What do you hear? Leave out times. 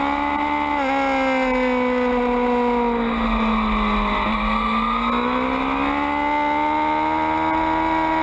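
Suzuki GSX-R600 race bike's inline-four engine running hard on track.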